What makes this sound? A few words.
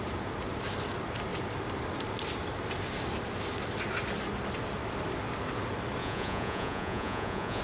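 outdoor ambience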